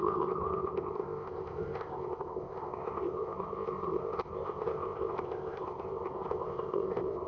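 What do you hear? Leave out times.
Boat engine and propeller noise heard underwater: a loud, steady drone with a constant hum.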